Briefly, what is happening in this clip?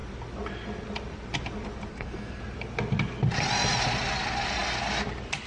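Ryobi cordless drill driving an outlet's mounting screw into the electrical box. A few light clicks as the screw is set.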